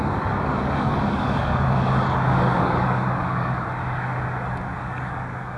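A road vehicle passing by: its engine and tyre noise swell to a peak midway and then fade away.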